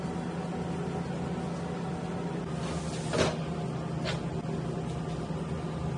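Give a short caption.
Steady hum of kitchen machinery.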